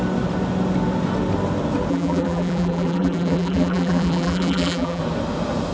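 Wood lathe running with a steady hum while turning a wooden pepper-mill blank, with a brief hiss about four and a half seconds in. The sound suddenly gets louder just before the end.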